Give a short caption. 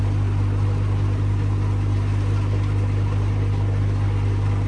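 A steady low electrical hum from the running pond filter-house equipment. Scattered light clicks come from a socket wrench as the nuts on a plastic slide valve are nipped up gently, without heavy force that could crack the plastic.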